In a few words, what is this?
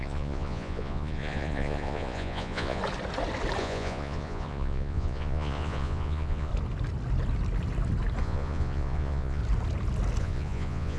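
waves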